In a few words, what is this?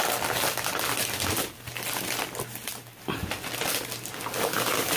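plastic bag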